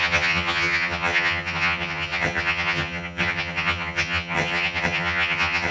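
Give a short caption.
Continuous fast typing on an EVO80 custom mechanical keyboard fitted with HMX Azure switches on an FR4 plate: a dense, steady stream of keystroke clacks.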